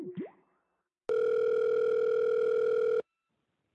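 Telephone line tone after a hang-up: a couple of quick sliding tones, then a steady tone held for about two seconds that cuts off suddenly.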